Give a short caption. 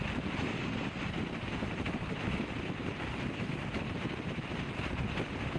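Strong blizzard wind, gusting to around 90 km/h, buffeting the microphone in a loud, steady rumble.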